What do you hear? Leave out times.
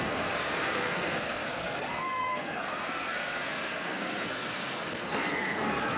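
Wooden roller coaster train rumbling along its track, a loud steady roar.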